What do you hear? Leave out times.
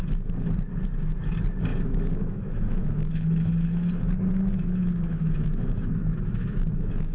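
Mazda Miata's four-cylinder engine driven hard through an autocross course, its pitch climbing under acceleration and dropping off several times as the driver accelerates and lifts between cones. It is heard from behind the seats of the open-top car, over a steady low rumble.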